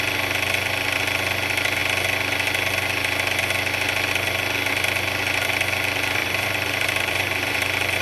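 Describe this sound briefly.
A big mixer running steadily: a continuous, even machine drone that does not change.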